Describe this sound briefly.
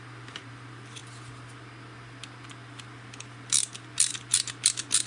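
Ratcheting screwdriver clicking in quick runs as it drives a small screw into a remote control's circuit board.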